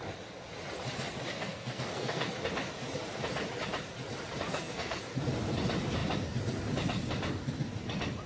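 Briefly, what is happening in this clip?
Kintetsu electric trains passing close by, the wheels clacking over the rail joints.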